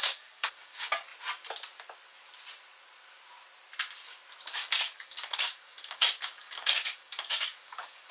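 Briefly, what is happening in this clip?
Irregular bunches of sharp clicks and light knocks as a one-handed bar clamp is worked and plywood parts are handled and set down on a plywood bench.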